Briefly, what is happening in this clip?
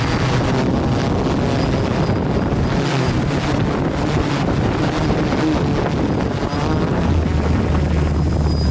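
Quadcopter's electric motors and propellers buzzing in flight.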